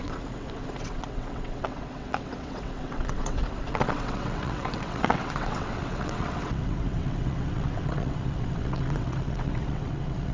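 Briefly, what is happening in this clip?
Land Rover Defender 90's supercharged 5.0-litre V8 running at low revs while the truck crawls over a loose gravel track, the tyres crunching and popping over stones.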